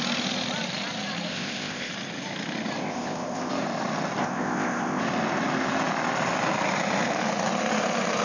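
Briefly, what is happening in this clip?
Several go-kart engines racing on a dirt oval, a continuous buzzing drone that swells and fades in pitch as the pack passes and moves away, several times over.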